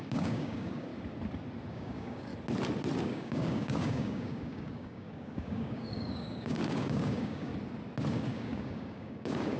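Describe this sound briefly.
Aerial firework shells bursting overhead, about a dozen sharp bangs at uneven intervals, sometimes two in quick succession. Each bang trails off in a low rumbling echo.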